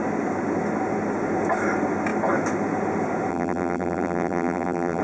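Steady rumble of a Boeing 767 cabin while the airliner taxis, its engines and cabin air running. Two short knocks sound a little under two seconds in, the second about half a second after the first.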